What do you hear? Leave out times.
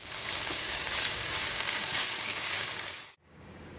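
Paneer cubes sizzling as they fry in hot oil in a pan. The sound comes as several loud sizzling stretches, each cut off abruptly.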